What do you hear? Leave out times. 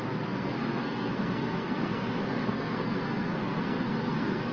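Steady, even hum of distant road traffic.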